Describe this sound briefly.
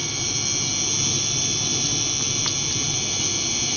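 A small DC water pump runs steadily, circulating water through tubing with a low rumbling noise.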